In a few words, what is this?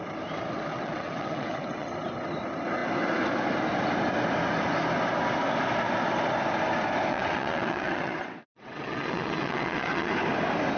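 truck engine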